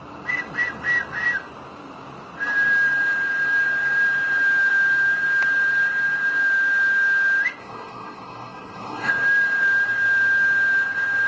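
A person whistling a high, steady note held for about five seconds. It ends with a brief upward flick and starts again after a short pause. Near the start come four short, quick whistles.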